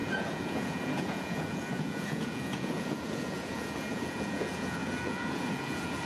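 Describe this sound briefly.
Union Pacific mixed freight cars rolling slowly past close by: a steady rumble and clatter of wheels on rail, with thin, steady high squeals from the wheels as the train slows.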